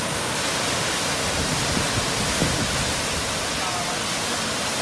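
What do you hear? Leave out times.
Steady rush of whitewater from a standing river wave.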